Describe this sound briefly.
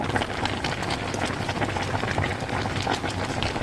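Spicy braised dried pollock (kodari-jjim) bubbling at a boil in a shallow pan: a steady, dense crackle of many small pops.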